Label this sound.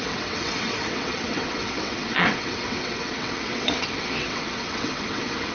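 cookware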